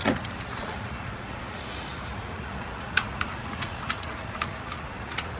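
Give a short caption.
Scattered light clicks and taps of hands handling engine parts and connectors.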